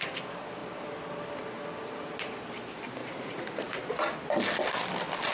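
A few light clicks as hands sort through small bagged wooden game pieces in a box. From about four seconds in, a plastic bag of wooden pieces crinkles loudly as it is picked up and handled.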